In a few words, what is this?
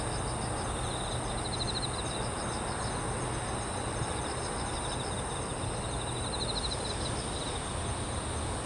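cricket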